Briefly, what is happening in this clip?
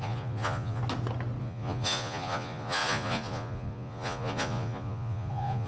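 Automatic walnut-cake (hodu manju) baking machine running: a steady low motor hum under irregular metallic clicks and clanks as its hinged metal molds open, close and move along the line.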